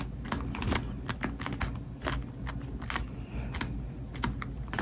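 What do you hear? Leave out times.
Serama bantam roosters pecking and tearing at napa cabbage leaves.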